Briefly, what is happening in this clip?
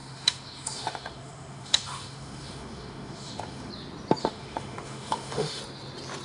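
Irregular metallic clinks and knocks of a scooter's variator drive parts being handled and wiggled by hand, checking them for looseness.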